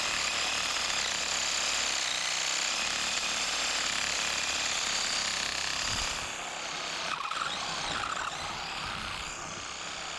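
Ryobi battery-powered saw cutting through dry brush branches, running steadily under load, then stopping abruptly near the end.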